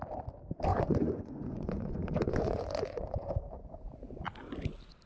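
Small waves surging and washing back over a pebble beach right at the microphone, with water splashing over it, a low rumble and many sharp pebble clicks. The wash fades away near the end.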